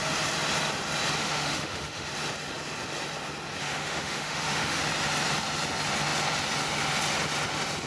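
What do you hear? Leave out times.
New Holland 8060 combine harvester running as it harvests standing grain.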